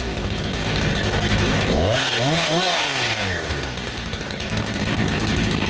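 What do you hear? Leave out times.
Husqvarna 372XP two-stroke chainsaw engine running, revved up and back down with several short blips of the throttle.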